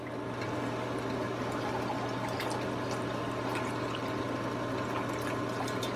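Chicken broth being poured in a steady stream into a glass measuring cup.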